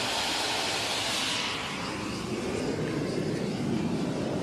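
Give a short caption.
Loud, steady rushing hiss of white vapour jetting out under pressure.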